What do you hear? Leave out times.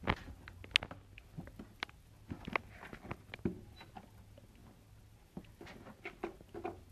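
Cats' claws scratching and picking at torn cardboard on a box, in irregular short scratches and taps, a few of them sharper.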